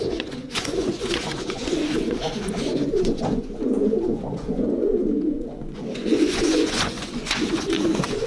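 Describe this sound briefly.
Many racing pigeons cooing at once in their loft, a dense, continuous layer of overlapping low coos, with a few short rustles or clicks.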